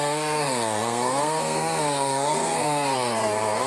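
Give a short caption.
Petrol chainsaw running at high speed while cutting into a tree trunk.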